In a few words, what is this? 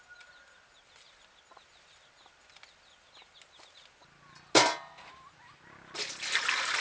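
rooster, water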